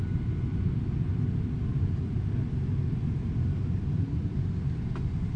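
Steady low rumble inside an airliner cabin, with one faint click about five seconds in.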